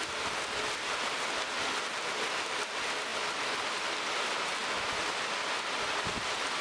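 Chamois burger patty frying in a small steel pan over campfire embers: a steady sizzling hiss with faint crackle.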